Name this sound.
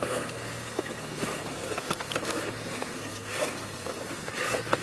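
crawling person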